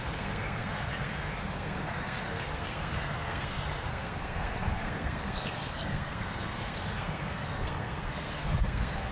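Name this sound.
sparrow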